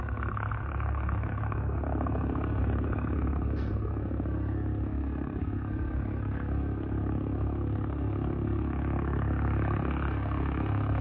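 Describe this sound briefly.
Rescue helicopter's rotor and turbine running in flight, a steady drone with a fast rotor beat that grows gradually louder as the helicopter approaches.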